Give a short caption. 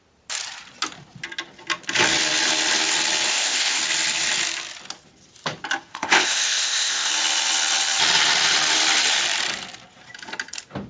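A handheld power tool runs in bursts, backing out the bolts of the turbo heat shield.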